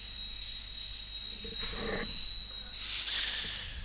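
Steady electrical hum and hiss from the microphone line, with a thin high whine held underneath. Two short, soft noisy puffs come about two and three seconds in.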